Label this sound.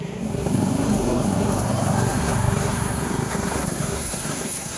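riding mower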